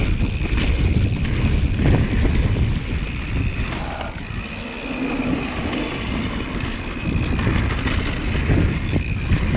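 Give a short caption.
Mountain bike descending a rough dirt singletrack at speed: knobby tyres rolling over dirt and rocks, with frequent rattles and knocks from the bike, and wind buffeting the microphone.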